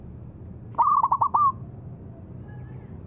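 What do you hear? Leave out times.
Zebra dove cooing.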